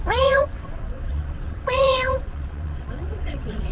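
Ring-tailed lemur giving two meow-like calls about a second and a half apart, each sliding up in pitch and then holding steady.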